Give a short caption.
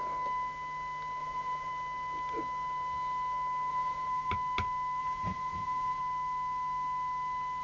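Steady test tone coming from a CB radio receiver, typical of a tone-modulated signal from a signal generator used to align the receiver.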